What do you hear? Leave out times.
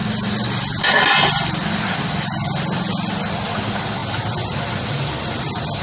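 Rolled maida-dough chonga deep-frying in hot oil in a steel kadai, with a steady sizzle.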